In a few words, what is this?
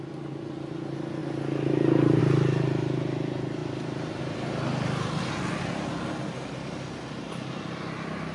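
traffic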